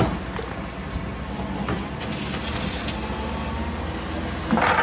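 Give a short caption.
Hyundai excavator demolishing a clay-tile-roofed house: its diesel engine runs steadily under load while the bucket crushes and breaks roof tiles, timber and masonry.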